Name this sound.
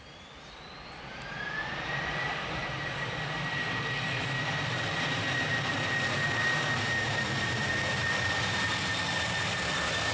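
jet engine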